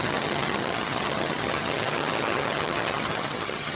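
Heavy rain falling steadily, splashing onto a parking lot covered in standing water.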